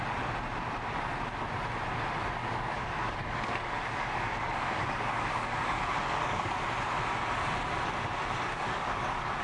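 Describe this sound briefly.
Car driving, with steady road and engine noise heard from inside the car.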